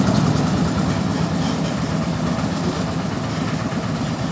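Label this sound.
concrete mixer truck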